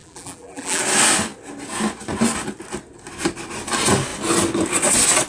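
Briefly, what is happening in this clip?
Cardboard box and packing being handled during an unboxing: irregular bursts of rubbing and scraping with short pauses between.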